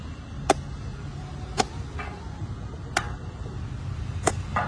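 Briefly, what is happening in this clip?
Badminton rackets striking a shuttlecock in a rally.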